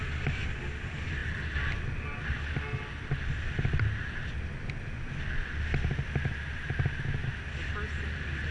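Steady wind rush on the microphone and tyre noise from a moving bicycle, with several sharp clicks and rattles from the bike as it rides over the road surface.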